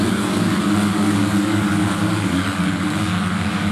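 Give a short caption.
Several motocross bikes' engines running hard in a pack on a sand track, overlapping drones that rise and fall in steps as riders open up and change gear.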